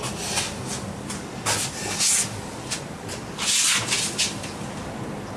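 A few short, faint rustling, brushing noises in a quiet small room, the loudest about four seconds in.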